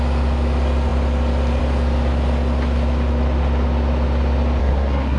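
Skid-steer loader engine running steadily, driving the hydraulic paddles of a concrete mixer attachment churning a wet sand-and-cement batch. A steady low hum with a constant pitch that does not change.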